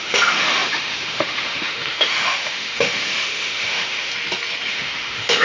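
Meat and potato pieces sizzling in a hot wok while a metal ladle stirs them. The ladle knocks and scrapes against the pan several times, with a louder clatter near the end.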